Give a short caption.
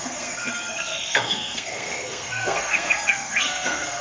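A rooster crowing among many small birds chirping and singing.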